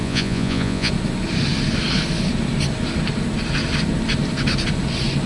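Sharpie felt-tip marker drawing on paper: a run of short strokes and a few longer drawn lines, over a steady low room hum.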